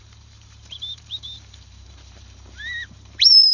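A sheepdog handler's whistle command to a working border collie: a loud whistle that sweeps sharply up and holds a high note briefly near the end, after a few short, quieter high chirps a little over half a second in.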